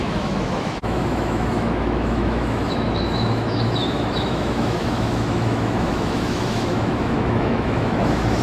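Keihan 8000-series electric train running along the platform: a steady rumble of wheels and motors with a low hum. A few short, high squeaks come about three to four seconds in.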